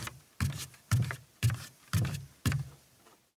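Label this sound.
footsteps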